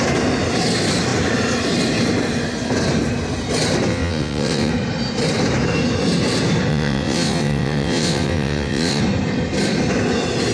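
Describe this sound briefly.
Double-stack intermodal well cars of a freight train rolling past close by.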